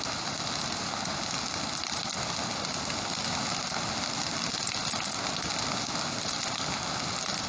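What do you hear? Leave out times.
Brush pile of green juniper bushes burning: a steady hiss of flame with frequent sharp crackles and pops throughout.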